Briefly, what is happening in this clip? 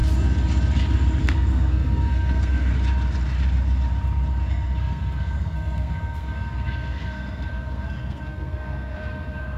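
Diesel locomotives and coal cars of a Union Pacific coal train rumbling past.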